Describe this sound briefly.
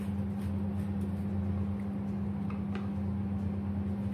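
A steady low electrical hum from a running appliance, with a few faint taps and scrapes of a kitchen knife scoring squid on a wooden cutting board.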